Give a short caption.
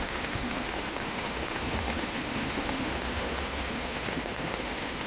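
Steady hiss of water from the River Wye in full spate, swirling and rushing past the footbridge's stone pier, with a few faint ticks.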